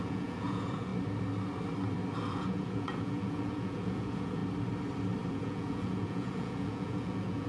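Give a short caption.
Steady low machine-like hum of background noise.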